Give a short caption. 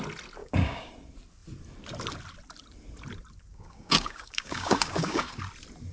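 Water splashing and sloshing in irregular bursts beside a small boat.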